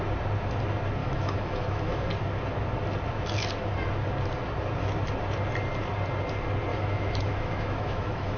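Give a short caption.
Fingers squishing and mixing rice with dal on a plate, making faint wet squelches and small clicks over a steady low hum.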